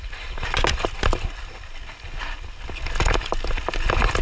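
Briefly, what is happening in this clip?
Radon Slide 150 full-suspension mountain bike rolling fast down a dirt singletrack.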